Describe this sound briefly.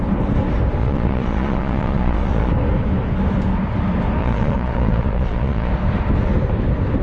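Mountain bike ridden at race speed: a steady rush of wind on the microphone mixed with the rumble of the tyres rolling, with no let-up.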